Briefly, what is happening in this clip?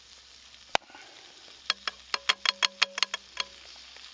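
Shaved ribeye steak frying in a pan, sizzling steadily as it is stirred.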